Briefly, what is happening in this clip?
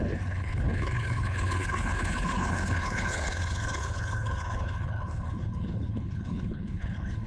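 Union Pacific double-stack intermodal freight train passing close: a loud, steady rumble of wheels on rail.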